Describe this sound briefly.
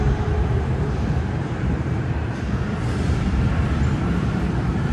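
Steady low rumble of car engines running.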